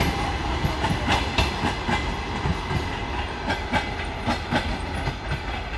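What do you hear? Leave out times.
Passenger coaches rolling past at speed, their wheels clacking rhythmically over rail joints above a steady rumble.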